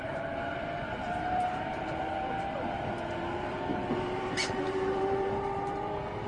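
Inside the passenger car of an E233-6000 series electric train accelerating: the traction motors' whine rises slowly in pitch over the running noise of wheels on rail. A single sharp click about four seconds in.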